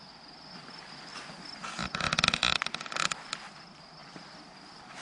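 A faint steady high trill of insects, with a rapid dry rattle starting about one and a half seconds in and lasting about a second and a half.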